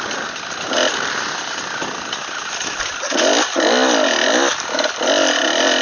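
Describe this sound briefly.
Enduro motorcycle engine under way on a dirt trail, revving up and down with the throttle.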